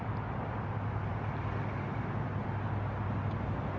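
Steady low rumble of road traffic.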